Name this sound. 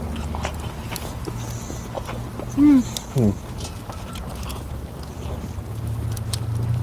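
campfire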